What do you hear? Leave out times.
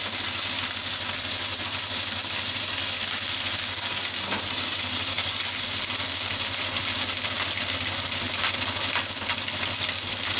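Sliced wiener sausages sizzling steadily in oil in a nonstick frying pan, with light clicks and scrapes of wooden chopsticks turning the pieces against the pan.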